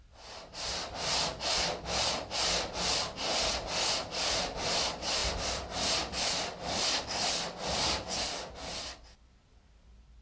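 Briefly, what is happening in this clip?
Hand sanding body filler on a car body panel.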